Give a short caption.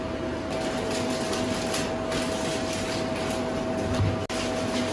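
Shop room tone: a steady mechanical hum with a constant mid-pitched whine, like ventilation or refrigeration running.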